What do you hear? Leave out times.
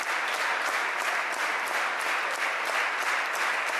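Concert audience applauding steadily.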